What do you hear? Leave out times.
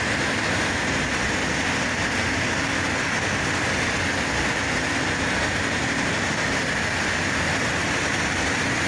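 Steady rushing air noise of a spray paint booth's ventilation running, with a spray gun in use.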